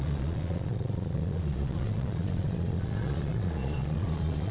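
Many motorbikes and scooters riding slowly in a dense pack, making a steady engine rumble mixed with crowd voices. A couple of short high-pitched tones sound over it, one about half a second in and a fainter one near the end.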